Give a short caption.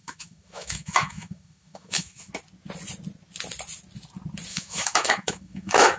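Plastic housing of a small vacuum cleaner being handled and pressed back together: scattered clicks, scrapes and knocks.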